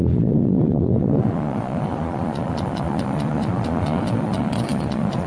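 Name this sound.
background noise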